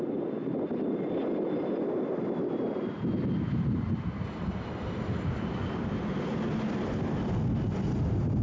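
McDonnell Douglas MD-82 jet airliner on landing approach, its two rear-mounted Pratt & Whitney JT8D turbofans making a loud, steady jet noise. A faint high whine falls slowly in pitch as the aircraft passes.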